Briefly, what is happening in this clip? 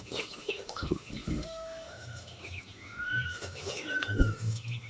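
Chickens calling faintly.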